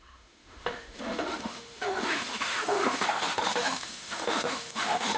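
Freshly added green chillies, with shallots, garlic and curry leaves, sizzling in hot sesame oil in a large pot while being stirred with a ladle. A quiet first second, then a steady frying hiss with scattered scrapes and clicks from about a second in.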